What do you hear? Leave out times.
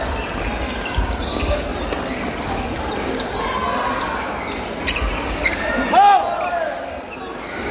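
Busy badminton hall: indistinct chatter of players and spectators echoing in a large room.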